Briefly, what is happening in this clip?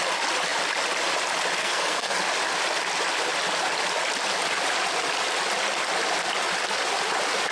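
Shallow rocky stream flowing with a steady rush of water, broken a few times by short splashes and knocks as hands work in the water.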